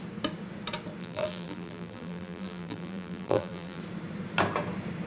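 Butter sizzling in a frying pan on a gas hob, with several sharp knocks of pan and utensils. A steady low hum runs underneath.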